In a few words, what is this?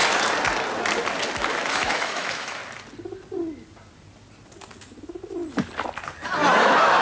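applause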